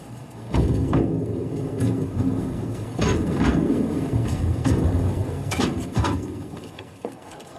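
A golf cart rolling across the steel deck of a truck scale: a low rumble with scattered knocks and rattles that starts about a second in and fades out near the end.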